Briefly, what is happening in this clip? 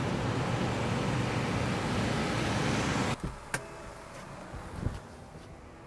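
An MG6 sedan driving, a steady rush of engine and road noise.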